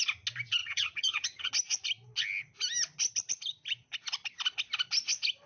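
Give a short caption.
Long-tailed shrike (cendet) singing a fast, varied run of chattering notes and trills packed with mimicked calls of other birds.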